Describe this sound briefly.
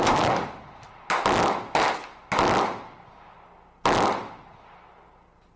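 Smith & Wesson M&P15 Sport AR-15 rifle firing 5.56 mm rounds semi-automatically: about two dozen loud single shots at irregular intervals, sometimes two or three in quick succession, each with a short ringing echo.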